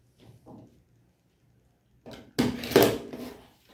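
Rotary cutter slicing through fabric along an acrylic quilting ruler on a cutting mat: one loud, scraping cut about two and a half seconds in, lasting about a second, after a few faint handling knocks.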